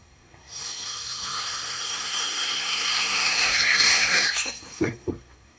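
A person's long hissing breath that grows louder for nearly four seconds and stops suddenly, followed by two short puffs.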